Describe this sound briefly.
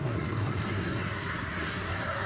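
Model train running on the miniature village's track, a continuous rumbling clatter.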